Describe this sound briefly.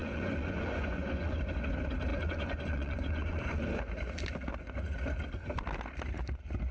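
A side-by-side UTV's engine runs at speed, with wind and rattle on the onboard camera.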